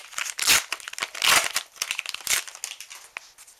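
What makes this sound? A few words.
foil wrapper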